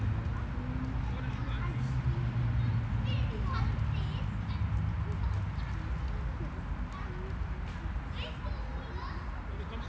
The green areas amongst apartment blocks here are quiet spaces in the center of the city. There is not so much activity. Busy roads are distant while children playing close by. A helicopter passes by sounding loud for a moment. Sirens come and go.
Trams rumble on the main roads contributing to the constant bass frequencies that permeate many city areas.
Deutschland, 1 September 2021